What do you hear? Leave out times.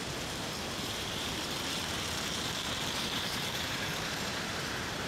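Hornby Dublo three-rail model steam locomotive and coaches running on the track past the crossing.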